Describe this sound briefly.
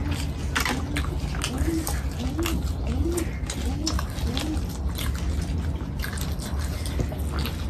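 Close-up eating sounds of two people chewing and biting into bhature (puffy fried bread) with chickpea curry: soft wet chewing with many small, irregular mouth clicks and smacks.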